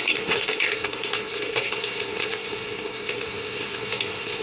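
Breadcrumb-coated potato balls deep-frying in hot oil in an aluminium kadhai: a steady sizzle with scattered pops and crackles, and a sharper pop just under two seconds in. A faint steady hum runs underneath.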